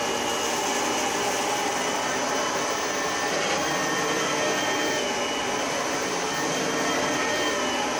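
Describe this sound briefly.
Oreck bagged upright vacuum cleaner running steadily on carpet, its motor pitch wavering slightly as it is pushed back and forth.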